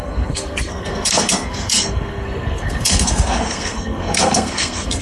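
Hard plastic wheels of a Little Tikes Cozy Coupe toy car rolling over rough concrete, with irregular clicks and rattles.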